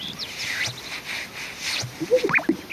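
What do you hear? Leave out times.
Male greater sage-grouse strutting.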